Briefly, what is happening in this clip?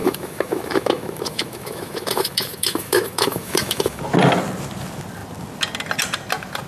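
Light clicks and small knocks of a screwdriver and screws as the plastic safety shields are fitted onto a stainless steel pump.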